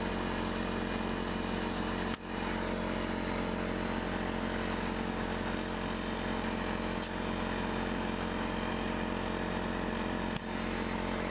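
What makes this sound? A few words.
air compressor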